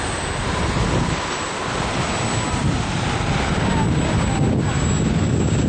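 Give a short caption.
Radio-controlled model airplane's motor and propeller whining faintly in the air, the pitch drifting a little as it flies past, under heavy wind noise on the microphone.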